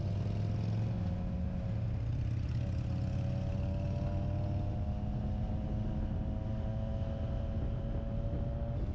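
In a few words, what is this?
motorcycle engine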